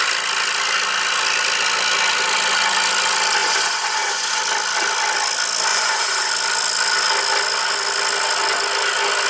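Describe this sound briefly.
A pencil scratches and taps faintly while tracing a template onto a wooden block.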